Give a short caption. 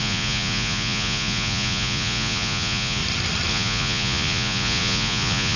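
Harley-Davidson Street Bob's air-cooled V-twin engine running under way.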